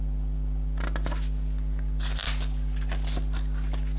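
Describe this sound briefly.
Glossy paper pages of a CD lyric booklet being turned by hand.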